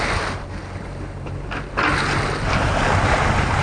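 Water rushing and splashing along a sailboat's hull as it moves through the sea, with wind on the microphone. A sudden sharp sound about one and a half seconds in, after which the rush of water is louder; a faint low hum runs underneath.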